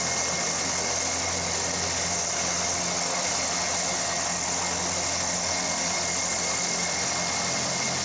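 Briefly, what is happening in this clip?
Kazan Ansat helicopter's twin turboshaft engines running on the ground with the main rotor turning: a steady turbine whine over a broad hiss and a low hum, not changing.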